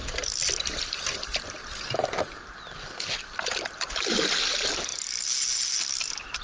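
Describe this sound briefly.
Tsurinoya FS 2000 spinning reel's drag clicking and buzzing in bursts as a hooked asp (a large fish) runs and pulls braided line off the spool.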